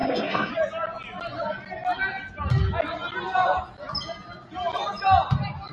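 Overlapping voices and chatter from spectators and players in a gymnasium. A couple of dull thuds from the court come about two and a half seconds in and again near the end.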